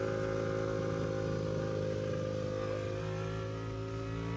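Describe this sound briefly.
Racing motorcycle engine under hard acceleration.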